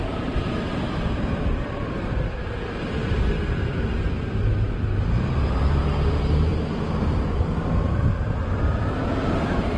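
Open-top double-decker bus driving slowly, its engine running with a steady low rumble and a note that rises and falls a little, heard from the open upper deck.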